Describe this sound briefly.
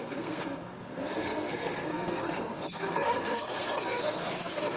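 Electric motor and geared drivetrain of a scale RC crawler truck whining as it crawls, the whine rising and falling in pitch with the throttle.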